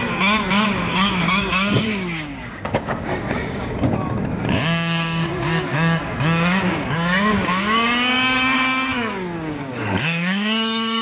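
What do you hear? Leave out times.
Radio-controlled buggy's motor revving up and easing off again and again as the car drives around, its pitch climbing, holding high and dropping in repeated runs.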